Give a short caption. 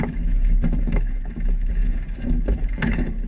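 Wind buffeting the microphone and water rushing along the hull of a sailboat under sail, with clicks and rattles from the crew working the sheet winches.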